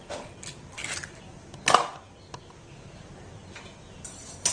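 A few separate sharp clicks and knocks of eggshell and hands against a mixing bowl, the loudest about two seconds in and another near the end.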